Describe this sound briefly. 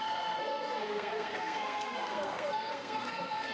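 Many spectators' voices calling out and cheering over one another, high-pitched and continuous, as skaters race.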